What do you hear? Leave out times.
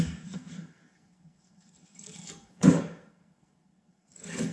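Masking tape being pulled off the roll and pressed down over a side mirror cap to hold a freshly glued carbon fiber cover in place: four short noisy bursts.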